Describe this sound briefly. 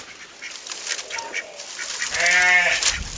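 Farmyard poultry calling.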